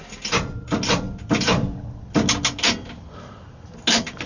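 Scattered clicks, knocks and rustles at irregular intervals, with no steady engine sound: a camera and hands moving about inside a pickup's cab.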